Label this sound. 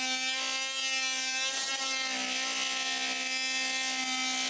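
oscillating tool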